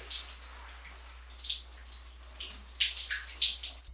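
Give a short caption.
Shower running, water spraying and splashing onto a person's head and body.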